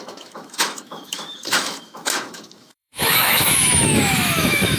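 Scattered metallic clicks and snaps from a hand pop-rivet gun setting rivets in sheet-metal wall flashing. About three seconds in, a corded electric drill starts loudly, driving into the steel wall cap, its whine falling steadily in pitch as it runs.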